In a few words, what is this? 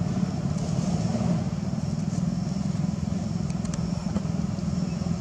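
ambient noise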